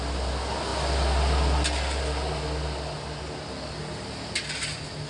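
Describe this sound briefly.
A metal ladle scooping soup from a wok and pouring it into an enamel pot, with a few sharp clinks of the ladle against the metal.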